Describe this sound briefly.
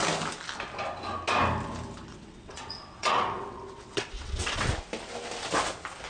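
Footsteps crunching over debris and rubble on a littered floor.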